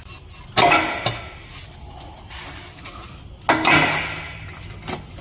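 Two sharp metal clanks about three seconds apart, each ringing briefly, from metal exhaust parts being handled at the exhaust pipe flange under a car.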